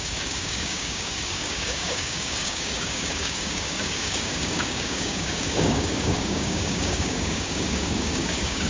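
Steady rain falling during a thunderstorm, with a low rumble of thunder starting about five and a half seconds in and rumbling on through the rest.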